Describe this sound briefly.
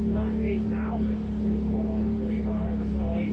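Can-Am Outlander 850 XMR's Rotax V-twin engine running at speed under a rider, fitted with a new CVTech clutch kit.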